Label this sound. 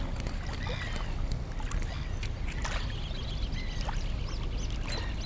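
birds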